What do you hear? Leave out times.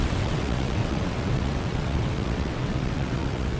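Steady, loud rush of water, an even continuous noise without breaks.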